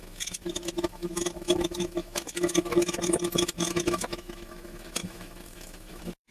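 Rapid, irregular clicks and ticks of tongue-and-groove pliers gripping and turning the plastic nut that holds a toilet fill valve to the bottom of the tank, dying away after about four and a half seconds.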